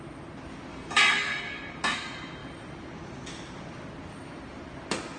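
Metal core shaft set down across the steel V-cradles of a roll stand: a ringing metal clank about half a second in and a second, shorter one soon after. Two sharp metallic clicks near the end.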